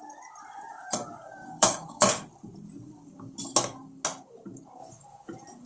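Spatula knocking and scraping against an aluminium pot while stirring and turning pork pieces in simmering sauce: about six sharp knocks, spread through the stirring.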